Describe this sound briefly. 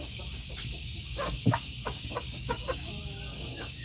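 Appenzeller Spitzhauben chickens clucking now and then over a steady background hiss.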